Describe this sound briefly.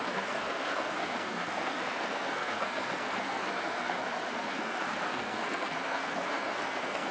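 Shallow stream running steadily over its bed: a continuous, even rush of flowing water with no breaks.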